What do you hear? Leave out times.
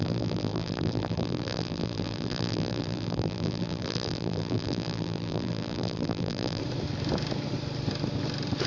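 Small motorcycle engine running at a steady cruise on a rough dirt and gravel road, with tyre and gravel noise and a few bumps from the uneven surface.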